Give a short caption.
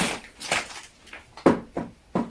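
Rummaging through household items: a series of short, irregular knocks and clicks of things being moved and set down.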